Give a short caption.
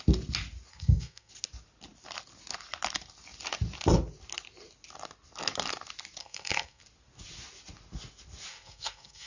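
Clear plastic bags of small Playmobil parts being handled.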